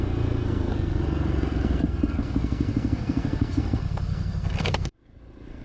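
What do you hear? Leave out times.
Motorcycle engine running under way.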